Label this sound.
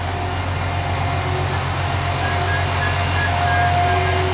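diesel train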